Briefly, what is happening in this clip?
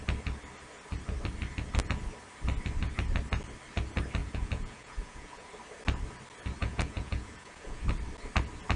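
Computer mouse clicking and scrolling close to the microphone as a page is scrolled down. The clicks come in rapid runs with dull thumps, in several bursts separated by short pauses.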